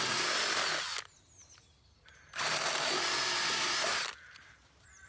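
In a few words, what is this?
drill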